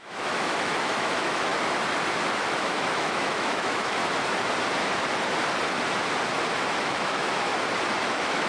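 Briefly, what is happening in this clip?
Steady rushing of a huge waterfall, a wide curtain of water plunging into its basin.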